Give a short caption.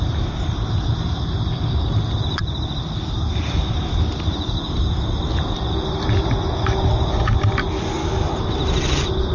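Insects shrilling in a steady high trill, over a low rumble, with a few sharp clicks close to the microphone.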